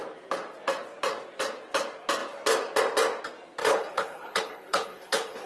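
Hammering nails into lumber and metal stringer brackets: a steady run of sharp blows, about three a second, each ringing briefly.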